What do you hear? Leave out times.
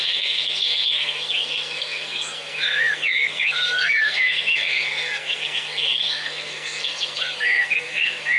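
A dense chorus of small birds chirping, with many quick overlapping calls rising and falling in waves. A steady low hum sits underneath.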